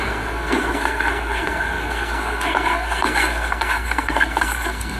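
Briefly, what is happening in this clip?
Indoor show-jumping arena ambience: a steady background of indistinct crowd voices, with a few scattered short knocks.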